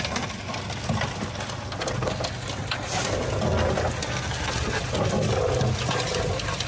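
Live crawfish clicking and rustling against a metal sorting tray as a gloved hand sorts the catch, over the steady idle of an outboard motor.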